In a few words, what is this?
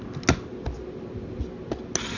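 electric motor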